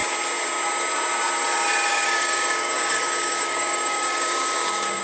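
Bandsaw running and cutting the tenon on a turned wooden mallet handle: a steady hiss with a thin steady whine, fading out at the end.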